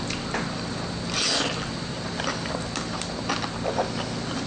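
Close-miked eating: quiet chewing and small mouth clicks from people eating crispy deep-fried pork belly by hand, with one louder bite about one and a half seconds in.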